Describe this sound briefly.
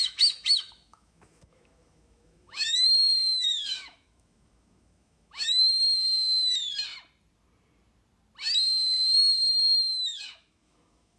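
Maurilio Coelho wooden duck call (pio) blown to imitate the whistle of the Brazilian teal: a quick run of short notes.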